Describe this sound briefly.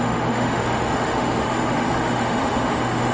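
Steady background hum and hiss with a thin high-pitched tone on top, unchanging throughout, with no distinct clicks or knocks.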